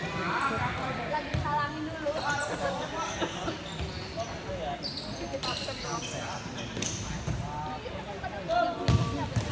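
Futsal being played on a hard indoor court: the ball being kicked and bouncing, with a few sharp knocks, under scattered shouting from players and onlookers in a large hall.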